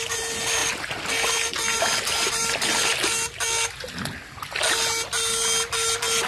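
Backpack electrofishing rig giving off a steady electrical buzz that cuts out briefly several times and comes back, with a longer break near the middle, as the current to the poles in the water goes on and off. Shallow creek water trickles underneath.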